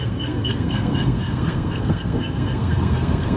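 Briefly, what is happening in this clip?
Freight train of autorack cars rolling past close by: a steady rumble of wheels on rail, with irregular clicks as the wheels cross rail joints.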